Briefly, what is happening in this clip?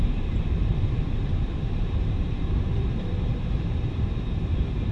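Airbus A320 takeoff heard from inside the cabin over the wing: jet engines at takeoff thrust with a heavy rumble from the wheels on the runway.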